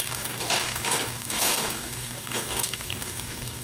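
Two eggs frying in a nonstick pan in butter-flavoured cooking spray, sizzling with irregular crackles and pops. The loudest pop comes about one and a half seconds in.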